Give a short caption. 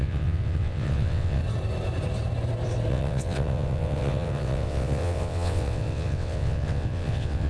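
A line of Honda Gold Wing trike motorcycles rolling past slowly, their engines running steadily with a low, even drone.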